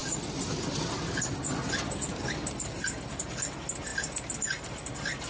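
Old Wühlmaus potato harvester running, a steady mechanical rumble with short high squeaks repeating roughly every half second.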